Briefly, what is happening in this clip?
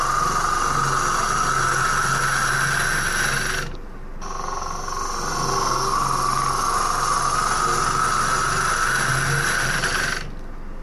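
Gouge cutting green Japanese ornamental cherry end grain on a running wood lathe, throwing wet shavings, over the lathe's steady hum. It comes as about five long cutting passes, each rising in pitch, with short breaks between them as the tool comes off the wood.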